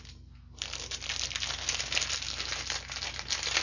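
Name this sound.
plastic bag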